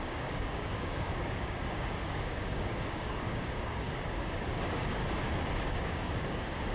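Steady roar of a large waterfall: heavy water pouring over a rock ledge into a gorge, a constant deep rushing noise that swells slightly a little past the middle.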